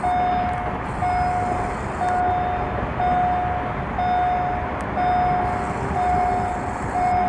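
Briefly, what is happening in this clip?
Railway level crossing warning signal ringing, a single pitched tone repeating at an even pace, sounding because a train is approaching.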